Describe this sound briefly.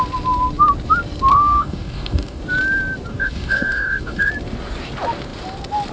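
A person whistling a slow tune.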